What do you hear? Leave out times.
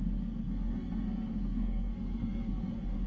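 Off-road SUV driving slowly along a gravel track: a steady low rumble of engine and tyres on the rough surface, picked up by a microphone on the vehicle's hood.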